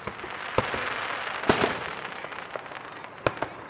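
Aerial fireworks shells bursting overhead: three loud bangs, about a second in, near the middle and late, with smaller pops between them.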